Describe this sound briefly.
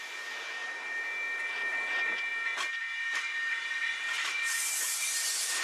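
MBTA commuter rail passenger coaches rolling past close by, getting steadily louder, with a steady high-pitched metallic squeal running through the rumble.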